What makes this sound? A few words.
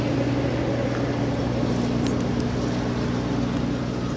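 engine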